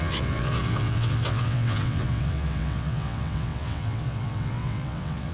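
A motor vehicle's engine running steadily as a low hum that slowly fades, with two sharp clicks about half a second and a second in.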